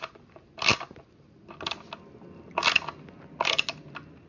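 Cordless drill-driver driving a screw into the vanity panel in short pulses: about six brief crunching bursts, roughly one a second.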